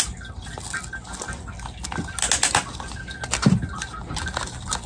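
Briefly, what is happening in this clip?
Paper wrapping crinkling and tearing as it is pulled off a plastic nursery pot.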